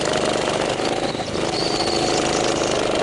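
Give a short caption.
Racing go-kart engine heard from the driver's seat. It revs up repeatedly along the straights and falls away into the corners, with a few brief high squeals in the turns.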